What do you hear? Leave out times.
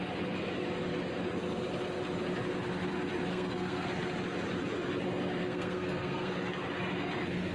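Corn combine harvester running while harvesting maize: a steady engine drone under the dense mechanical clatter of the machine at work.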